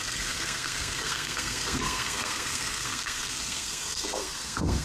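Onions frying in a pan, a steady sizzling hiss, with a knock about two seconds in and a louder thump near the end.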